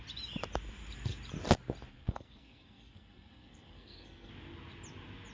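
Birds chirping over steady outdoor ambience, with a handful of sharp knocks in the first half, the loudest about one and a half seconds in.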